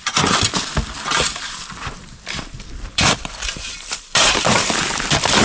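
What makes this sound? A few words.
rooster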